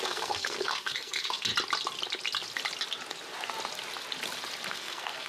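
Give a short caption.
Cubed raw potatoes dropped into hot deep oil in a large pot.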